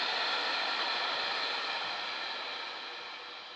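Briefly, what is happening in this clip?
Passenger coaches of a locomotive-hauled train rolling past, making a steady noise of wheels on the rails.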